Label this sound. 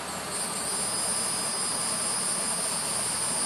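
insects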